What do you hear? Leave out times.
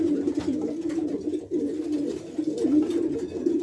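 Newly paired racing pigeons cooing almost without a break.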